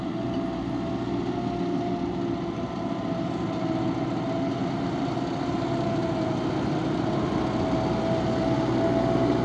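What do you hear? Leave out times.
Mahindra G90 motor grader's diesel engine running steadily under working load, with a steady whine above it, growing louder as the machine comes closer.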